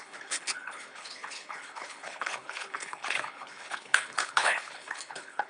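German Shepherd moving about on a hard tiled floor: scattered light clicks and clinks, with two louder sharp knocks a little past the middle.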